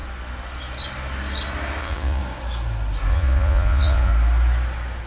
munshausen, tractor, swallows
A tractor passing by and two disturbed swallows flying fast and chirping close above my head.
Munshausen, Traktor, Schwalben
Ein Traktor fährt vorbei und zwei davon aufgeschreckte Schwalben fliegen schnell und zwitschern nahe über meinem Kopf.
Munshausen, tracteur hirondelles
Un tracteur passe et deux hirondelles dérangées s’envolent en piaillant juste au dessus de ma tête.
Project - Klangraum Our - topographic field recordings, sound objects and social ambiences